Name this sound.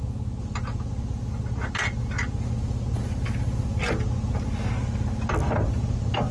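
metal clanking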